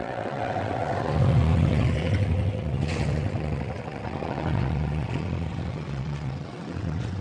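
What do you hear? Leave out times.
Road traffic.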